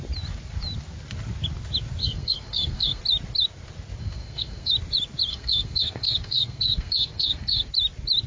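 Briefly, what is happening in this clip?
Duckling peeping.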